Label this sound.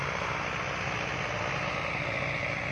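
tractor engine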